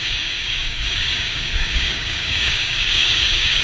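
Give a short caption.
Snowboard sliding and carving down groomed snow.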